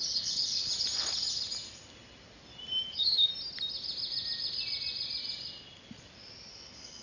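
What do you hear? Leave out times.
Songbirds singing in the woods.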